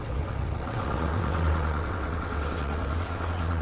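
Ford Transit minibus engine running with a steady low hum, heard from inside the cab as the bus moves off.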